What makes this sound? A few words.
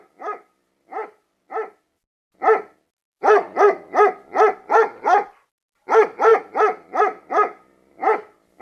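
dog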